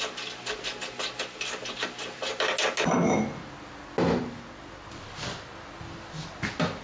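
Brass die ring being unscrewed by hand from a pasta extruder's head, its threads giving a quick run of small metallic clicks and grinding for about three seconds. A sharp knock follows a little after four seconds in, and a lighter one near the end, as metal parts and tools are set down on a steel table.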